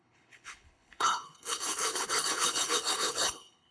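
A bent metal tube rubbed rapidly back and forth against a concrete floor, a quick run of rasping strokes, about five or six a second, lasting a little over two seconds. It scuffs a marking line along the middle of the bend, the guide for cutting the bend in half lengthwise.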